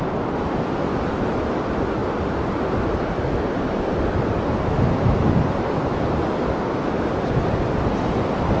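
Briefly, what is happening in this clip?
Steady rushing of the flood-swollen New River running high and fast below the bridge.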